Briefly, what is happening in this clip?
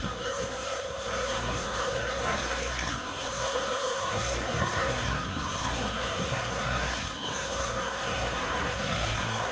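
Nitro engine of an Align 700XN radio-controlled helicopter running hard through low-level aerobatics, a steady whine whose pitch wavers slightly as the load changes.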